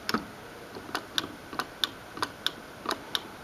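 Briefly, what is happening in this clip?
Large red dome push buttons clicking as they are pressed by hand, each click registering one point on the display's score counter.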